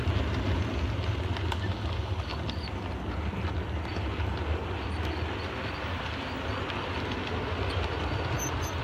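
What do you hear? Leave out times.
Model railway train running on the track: the steady whirr and rumble of the locomotive motors and coach wheels, with light clicks.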